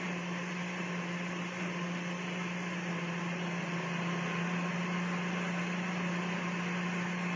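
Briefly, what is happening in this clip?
Countertop blender running steadily as it purées a vegan cheese sauce of nutritional yeast and lemon juice, with a steady motor hum.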